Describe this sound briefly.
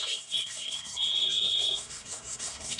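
Small hammer tapping copper evaporator tubing down onto an aluminium freezer-chamber plate, light irregular metal taps mixed with rubbing and scraping as the tubing is pressed into place.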